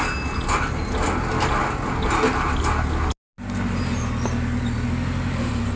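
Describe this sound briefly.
Benchtop drill press running with a steady motor hum while its spiral auger bit bores into a pine board, the cutting giving a dense, uneven scratching.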